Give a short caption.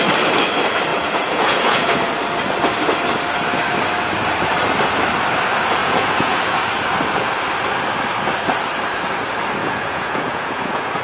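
Sanriku Railway 36-series diesel railcar passing close, its wheels clicking over rail joints and points.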